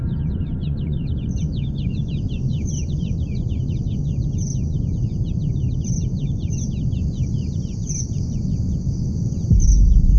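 Birds chirping in quick, repeated short calls over a steady high insect trill and a low rumble. About nine and a half seconds in, a deep bass boom comes in and holds.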